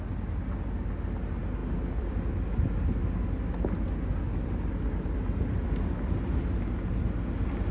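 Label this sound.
vehicle engine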